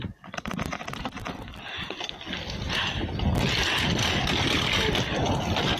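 Wind rushing over the microphone and rattling clatter of a bicycle rolling fast over pavement, growing steadily louder as it picks up speed.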